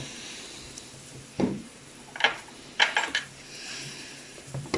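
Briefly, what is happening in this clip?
Light clicks and taps of small RC tank parts being handled and set down on a tabletop, a few scattered knocks with short gaps of quiet between them.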